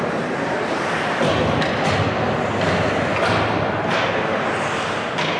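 Ice hockey play: skates scraping on the ice under a steady din, with several sharp knocks and thuds from sticks, puck and boards.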